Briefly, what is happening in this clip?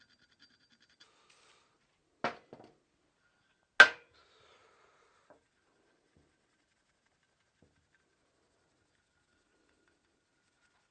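A metal pick scrapes faintly with a thin squeak on the aluminium steering rack housing.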